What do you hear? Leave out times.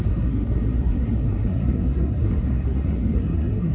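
Airliner jet-engine and airflow noise heard from inside the cabin: a loud, steady rumble that holds even throughout.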